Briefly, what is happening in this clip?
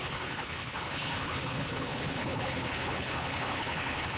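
Homemade bandsaw ripping a teak plank lengthwise: a steady machine hum under the continuous hiss of the blade cutting through the wood.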